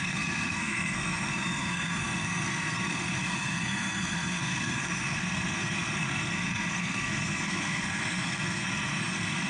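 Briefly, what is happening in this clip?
Gas brazing torch flame burning steadily, with no change in level, as it heats a copper tube joint to red heat while brazing rod is fed in.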